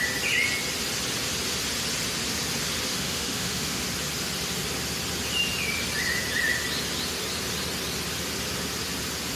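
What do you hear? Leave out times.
Steady rush of water spilling over a low concrete weir.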